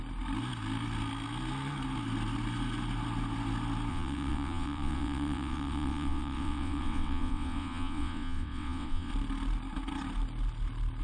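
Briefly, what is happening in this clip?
Enduro motorcycle engine running while riding a woodland trail, the throttle opening and closing so the pitch rises and falls.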